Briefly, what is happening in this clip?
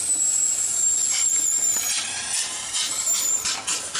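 1902 Loco Cycle steam motorcycle on its first run, its engine exhausting steam.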